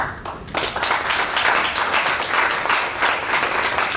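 Audience applauding: a few scattered claps, then full applause within the first second.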